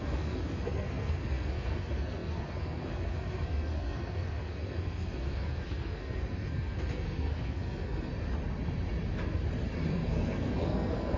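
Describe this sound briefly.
Freight train's cars, tank cars and boxcars, rolling past close by: a steady rumble of steel wheels on rail.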